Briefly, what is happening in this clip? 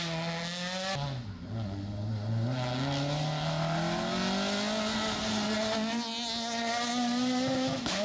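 Peugeot 208 R2b rally car's 1.6-litre four-cylinder engine revving hard, its note climbing and dropping through gear changes and lifts for the corners, in several passes joined by abrupt cuts. Tyres squeal in the bends.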